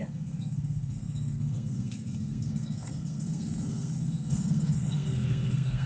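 Hot air rework station's blower running with a steady low hum, growing louder about four and a half seconds in, as it is readied to desolder a small inductor from a phone board.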